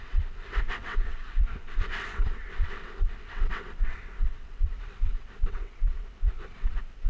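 A 2013 Trek Rumblefish Pro mountain bike riding dirt singletrack, heard through a chest-mounted GoPro: a run of dull low thumps, roughly two a second, as the ride jolts the camera. Under them is a rushing hiss of tyres and wind.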